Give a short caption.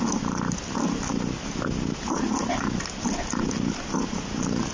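Kitten purring faintly and steadily while it suckles, with soft rhythmic clicks from the suckling.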